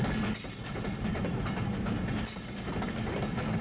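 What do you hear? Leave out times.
A train of new GE ES30ACi locomotives rolling past, wheels clicking over the rail joints under a steady rumble.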